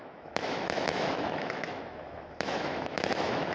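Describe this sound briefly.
Fireworks going off.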